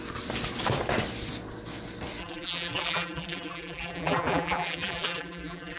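Handling noise as a picture book is picked up and held up: a series of short rustles, scrapes and soft knocks of the book's pages and cover.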